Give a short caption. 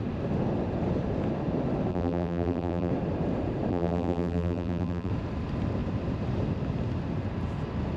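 Low, fluctuating rumble of wind buffeting the microphone together with road noise from a moving vehicle.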